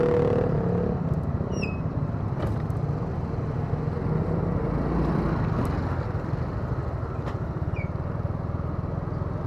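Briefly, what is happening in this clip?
Motor scooter engine running as the scooter rides off over a rough road, a steady low rumble.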